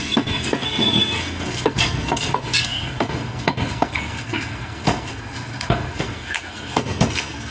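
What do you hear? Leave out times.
A butcher's cleaver chopping mutton on a wooden log chopping block.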